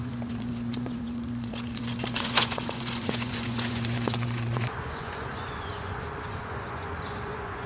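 Footsteps and the rolling stroller's wheels clicking and knocking on a concrete sidewalk over a steady low hum. The hum and clicks cut off a little past halfway, leaving quieter outdoor ambience with a few faint bird chirps.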